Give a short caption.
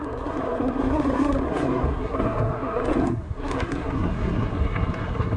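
Mountain bike running fast down a dirt and loose-rock trail: tyres rolling and the bike rattling over stones, with wind on the action camera's microphone and a steady hum.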